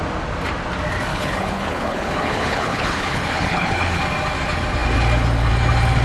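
A car engine running with a steady low rumble that grows heavier and louder about four and a half seconds in.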